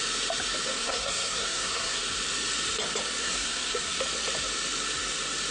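Onion and mushrooms sizzling steadily in a metal pot on a portable gas stove while tinned tomatoes go in and are stirred with a wooden spoon. The spoon knocks against the pot now and then, twice sharply about three seconds in.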